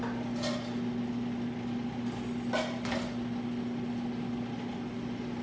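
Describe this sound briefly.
Food processor motor running with a steady hum as it blends egg yolks and hot clarified butter into hollandaise. A few sharp knocks and clinks of a metal ladle and dishes sound over it.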